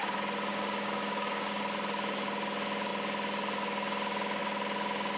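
Kobalt 80-gallon air compressor switched on at its newly replaced pressure switch: a click, then the electric motor and piston pump start abruptly and run steadily with an even hum, showing the new switch now lets the compressor kick on.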